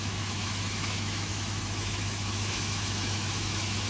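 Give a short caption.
Beef slices frying in a pan on an infrared cooktop: an even hiss over a steady low hum from the running kitchen appliances.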